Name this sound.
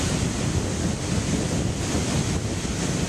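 waterfall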